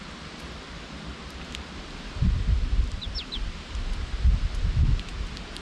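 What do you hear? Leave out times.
Small songbirds giving a few short, scattered chirps.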